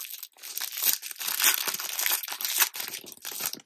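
A trading card pack's wrapper crinkling as it is opened by hand, a dense run of irregular crackles that stops abruptly near the end.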